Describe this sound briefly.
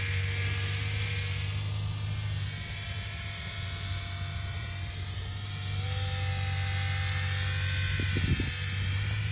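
Electric motor and propeller of an Eachine Mini Cessna model plane whining in flight.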